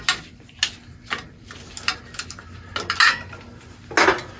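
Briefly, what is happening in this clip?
Hand pliers clicking and snipping while thin thermostat wires are worked: a run of irregular sharp metallic clicks.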